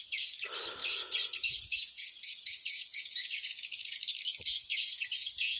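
Small birds chirping rapidly and continuously in a dense, high-pitched chorus. A short, lower-pitched noise comes in about half a second in.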